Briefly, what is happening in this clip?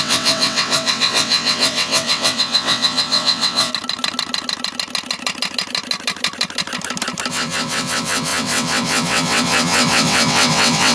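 Sunshine 7 hp portable single-cylinder engine running steadily.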